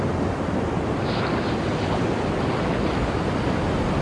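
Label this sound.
ocean surf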